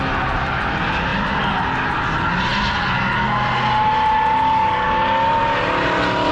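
Car engine running hard at high revs as the car drifts through a track bend. From about halfway in, a tyre squeal rises slowly in pitch.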